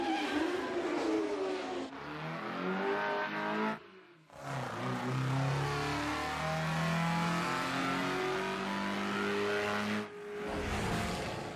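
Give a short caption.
Racing car engines at speed, over several shots: high engine notes glide up and down as the cars rev and pass.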